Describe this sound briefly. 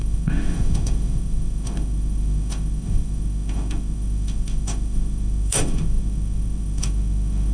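Scattered small clicks and crackles as a drum key turns the tension rods of a snare drum fitted with a new Remo Ambassador Coated batter head.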